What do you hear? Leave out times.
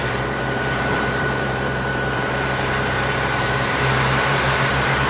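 Diesel engine of a Caterpillar 385C LME large hydraulic excavator running steadily under load as the machine digs and swings.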